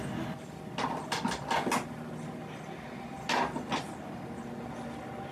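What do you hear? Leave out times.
Makeup items being handled at a table: a handful of sharp clicks and taps.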